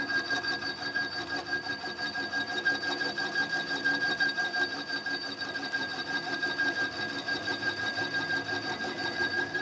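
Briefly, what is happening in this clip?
A rotating cutter driven by a lathe cuts gear teeth into a metal blank, giving a steady metal-cutting squeal over a rapid rhythmic chatter.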